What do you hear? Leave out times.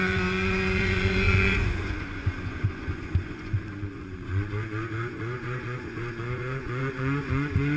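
Two-up snowmobile's engine running under the rider at a steady high pitch, with a low rumble underneath.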